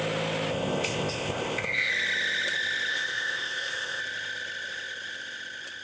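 MGC's 2.9-litre straight-six engine, on triple Weber carburettors, running on its first start after a rebuild. About two seconds in, its low note drops away and a high whine that slowly falls in pitch takes over, fading out.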